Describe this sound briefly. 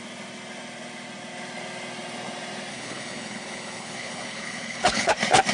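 Jeep Liberty engine running steadily at low revs, a faint even hum, while the SUV crawls on a steep dirt embankment.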